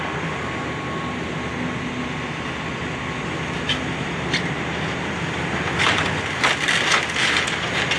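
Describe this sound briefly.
Demolition excavator's diesel engine running steadily.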